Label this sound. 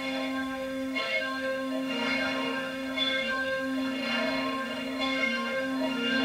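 church bell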